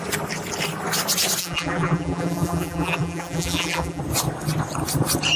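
Hands rubbing and pressing a sheet of faux leather onto a wooden box: an irregular run of soft scrapes and rustles, with a couple of short squeaks near the end.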